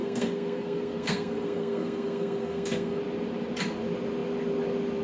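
The transmit/receive relay of a single-3-500Z tube linear amplifier clicks five times, at uneven intervals, as the amp is keyed in and out of transmit. A steady hum runs underneath.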